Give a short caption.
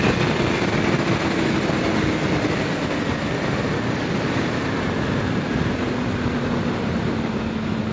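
Honda CBR650R inline-four engine.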